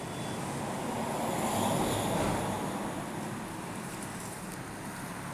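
Steady low rumble of background traffic, swelling slightly about one and a half seconds in, then easing off.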